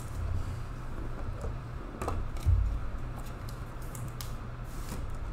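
Trading cards being handled and shuffled by hand: scattered light clicks and rustles of card stock and plastic, over a faint low hum.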